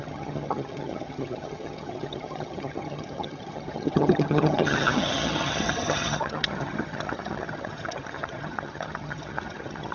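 Scuba diver's breathing heard underwater through the camera housing: a gurgle of exhaled bubbles about four seconds in, then a hiss lasting about a second and a half, over a steady crackling background.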